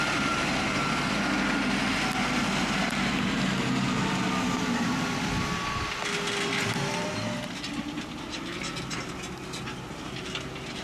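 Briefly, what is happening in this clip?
Fendt 720 tractor's six-cylinder diesel engine running steadily under load as it pulls a reversible plough through the soil, with a thin steady high whine over the engine note.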